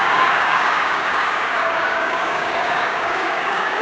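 Audience applauding, with crowd noise and scattered voices mixed in, a steady wash of sound that fades slowly.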